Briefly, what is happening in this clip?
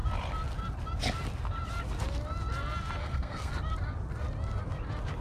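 Birds calling over and over at a distance, a run of short pitched calls, over a low rumble.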